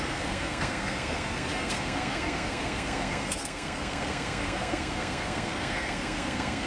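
Steady loud rumble and hiss of a moving vehicle heard from inside, jumping louder just after the start, with a few light clicks about a half, one and a half and three and a half seconds in.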